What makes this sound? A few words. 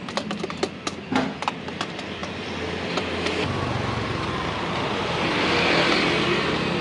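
vehicle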